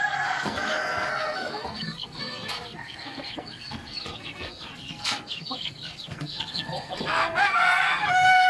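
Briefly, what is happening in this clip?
A brood of young native chicks peeping without a break, many high chirps overlapping.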